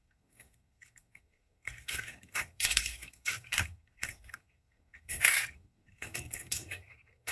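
Small knife scraping and crackling inside a slit green chilli as its seeds are scraped out, in short irregular scratches and clicks.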